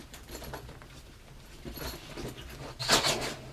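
Soft-sided Bass Pro Shops Extreme worm bags being handled and moved on a table: fabric and handle rustling, with a louder scrape about three seconds in.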